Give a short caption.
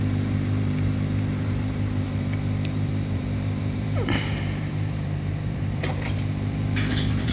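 Hot air rework station blowing on a laptop motherboard to desolder the charging IC, its blower humming steadily, with scattered light clicks.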